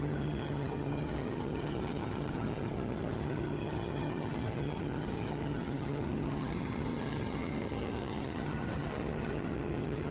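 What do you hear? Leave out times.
Double-stack container well cars of a freight train rolling past: a steady, loud rumble of steel wheels on the rails.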